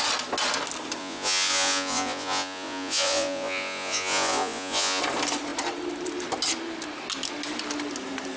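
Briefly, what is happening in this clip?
Hand tools clinking on metal as the spark plugs are taken out of a VW 1.8T (AWP) cylinder head.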